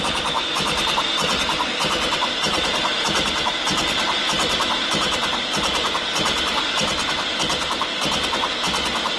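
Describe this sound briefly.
Brown & Sharpe No. 2 light universal milling machine face-milling with a 5-inch carbide-tipped shell mill turning at about 95 rpm: a steady, evenly repeating chopping as the inserts cut into the metal workpiece, over the running machine.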